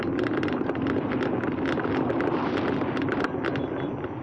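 Wind rushing over the microphone of a camera on a moving bicycle, with many irregular sharp clicks and rattles.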